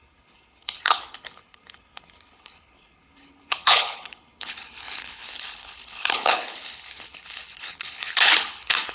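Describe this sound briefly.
A small parcel being wrapped by hand: about ten sharp tearing rips, spread unevenly, with crinkling of the wrapping material in between.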